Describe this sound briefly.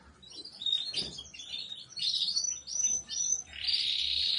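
Canaries singing in an aviary: a run of short chirps and notes.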